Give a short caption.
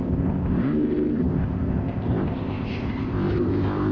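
Dirt bike engine heard from the bike itself while racing, revving up and dropping back again and again as the throttle is opened and shut through the jumps and turns.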